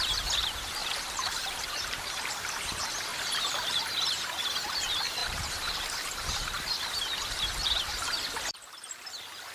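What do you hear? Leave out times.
Shallow water lapping and trickling against the rocks at the shore, a steady splashy hiss with irregular low rumbles underneath.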